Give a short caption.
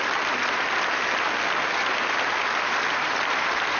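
Theatre audience applauding.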